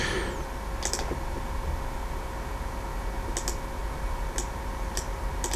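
Computer mouse clicking: a handful of separate single clicks, spaced unevenly, against near silence.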